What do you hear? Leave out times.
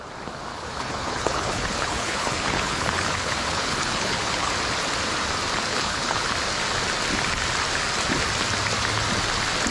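Heavy rain pouring onto a river's surface.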